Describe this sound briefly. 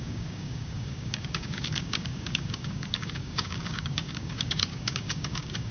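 Typing on a computer keyboard, in runs of quick key clicks broken by short pauses, over a steady low hum.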